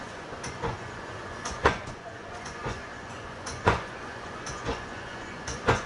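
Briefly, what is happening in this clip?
Motor-driven paper plate making machine cycling steadily.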